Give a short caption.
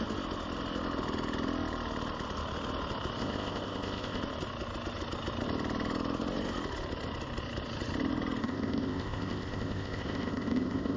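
KTM 300 two-stroke dirt bike engine running at low trail speed.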